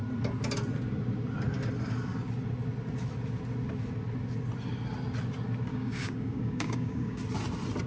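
A steady low mechanical hum starts as the smoker door is pulled open. Short metal clanks and foil rattles come over it as a foil pan is set on the smoker's grate.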